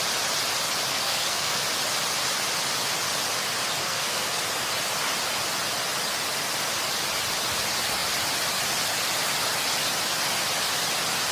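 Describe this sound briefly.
Steady hiss of a winter storm: wind-driven snow and wind.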